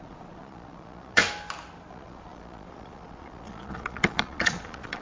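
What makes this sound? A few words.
air rifle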